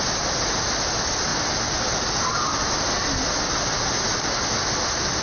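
Steady outdoor background hiss with no distinct event, and a faint brief chirp about two and a half seconds in.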